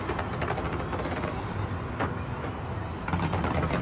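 Fireworks bursting in rapid succession: a steady low rumble of booms with sharp cracks scattered through it, getting louder a little past three seconds in.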